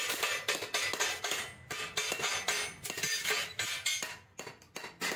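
Large hand shears cutting thin sheet metal: a run of sharp metallic snips and clinks, several a second, with loose scrap pieces rattling, and a short pause about four and a half seconds in.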